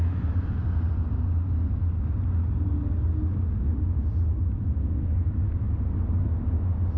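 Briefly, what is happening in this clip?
Steady low rumble of wind and road noise from riding a bicycle along a cycle lane, with motor traffic running on the road alongside.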